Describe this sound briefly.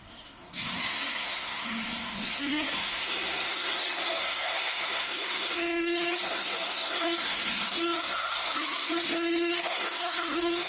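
Handheld electric router running at high speed, cutting into MDF, with a steady high whine.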